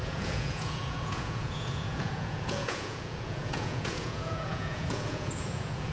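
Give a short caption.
Squash ball being struck by rackets and hitting the court walls and floor during a rally: sharp smacks at irregular intervals, echoing in the enclosed court, over a steady low hum.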